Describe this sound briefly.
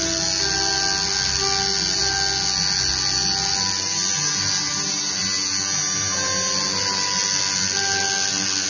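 Home-rebuilt coil tattoo machine buzzing steadily as it drives a single needle into skin, lining small script lettering.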